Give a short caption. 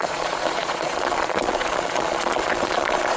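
Food bubbling and sizzling as it cooks, growing steadily louder, with small pops and crackles throughout.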